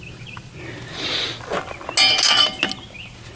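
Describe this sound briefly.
A few light clicks and taps from handling tools and parts at the bulldozer's track adjuster.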